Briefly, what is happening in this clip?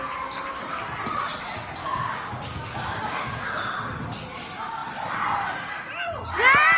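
Basketball game sounds in an echoing gym: a ball dribbling on the hardwood floor, with spectators and players talking.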